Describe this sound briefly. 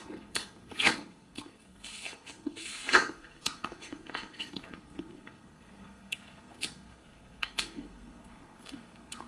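Close-up eating sounds: wet chewing and mouthing of a pepper-soup catfish head held in the hands.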